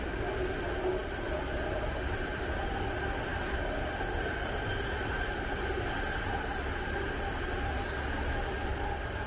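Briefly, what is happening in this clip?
BART train running: a steady rumble of wheels on rail with a steady high-pitched whine over it.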